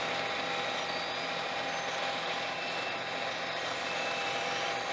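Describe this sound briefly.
Vögele Super 1800-3i tracked asphalt paver at work, crawling forward on its crawler tracks: a steady diesel-and-hydraulic drone with several held whining tones.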